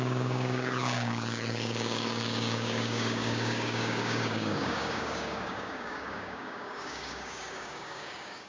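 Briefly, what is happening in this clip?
Diesel engines in a run of clips.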